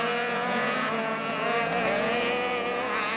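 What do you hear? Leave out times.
Yamaha YXZ1000R racing side-by-side UTV engines, three-cylinder, running hard on a dirt track. Their pitch rises and falls with throttle and gear changes. The sound changes abruptly a few times.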